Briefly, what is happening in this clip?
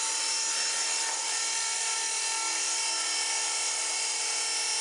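KDS 450 SV electric RC helicopter hovering: the steady, high-pitched whine of its electric motor and gears over the rush of the spinning rotor blades.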